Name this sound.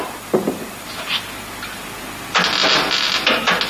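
MIG welder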